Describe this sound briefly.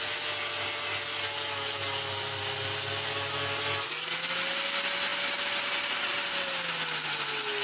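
Corded angle grinder with a sanding disc.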